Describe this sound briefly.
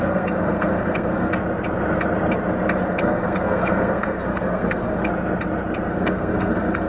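Volvo FM truck's diesel engine running at low speed, heard from inside the cab as a steady hum.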